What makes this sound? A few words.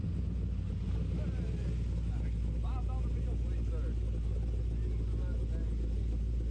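car engine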